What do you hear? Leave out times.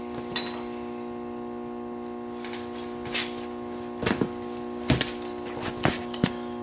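Metal hand tools and parts being handled.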